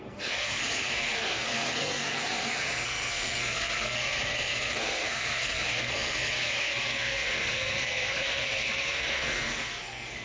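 Corded electric drill fitted with a hole saw, running steadily as it cuts a round hole in the ceiling for a speaker. It starts under half a second in and dies away near the end.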